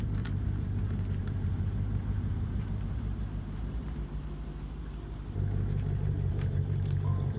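Lexus RC F's 5.0-litre V8 running with a deep, steady low note, getting noticeably louder about two-thirds of the way through.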